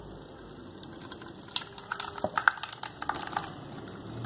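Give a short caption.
A quick run of light clicks and knocks from handling the blender jar over a glass baking dish.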